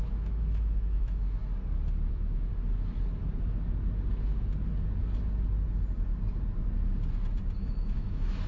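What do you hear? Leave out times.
A car driving in slow town traffic: a steady low rumble of engine and road noise, with faint light ticks over it.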